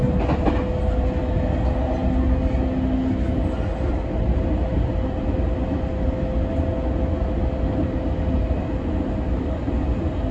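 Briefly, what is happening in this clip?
Running sound inside a JR E231 series 900-number electric commuter train (set MU1) travelling at speed: a steady rumble of wheels on rail with an even whine running underneath. A few sharp knocks come from the track.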